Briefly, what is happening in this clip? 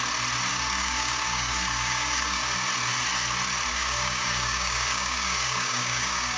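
Sieg X2 CNC mini mill cutting metal: the spindle motor and end mill run steadily in the cut while coolant sprays on the work, a loud constant hiss over a regular low pulsing.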